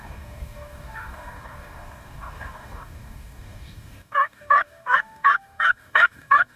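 A hand-operated turkey call yelping like a hen: a loud, regular run of short yelps, about three a second, starting a little over halfway through. Before it, only a faint background with distant bird calls.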